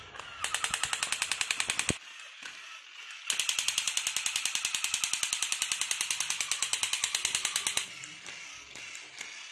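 Battery-operated crawling Spider-Man soldier toy firing its toy machine gun: two bursts of rapid shots, about ten a second, a short one about half a second in and a longer one from about three and a half to seven and a half seconds in, over the quieter mechanical whir of the toy crawling.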